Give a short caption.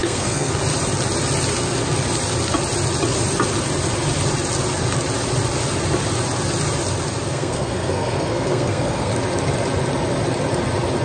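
Diced onions sizzling steadily in oil in a frying pan, with a wooden spatula stirring and scraping them.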